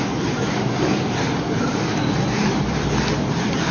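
A whiteboard duster rubbing marker ink off a whiteboard in repeated wiping strokes, over a steady low hum of room noise.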